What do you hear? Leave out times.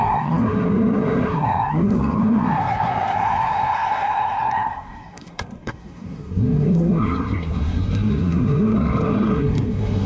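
Pontiac Trans Am's LT1 5.7-litre V8, breathing through longtube headers, a catless Y-pipe and Hooker Aerochamber mufflers, revving up and down hard while the tyres squeal through drifts, heard from inside the cabin.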